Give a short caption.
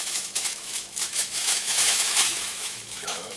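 Plastic bag crinkling and rustling as kittens pounce on it and burrow into it, in irregular bursts.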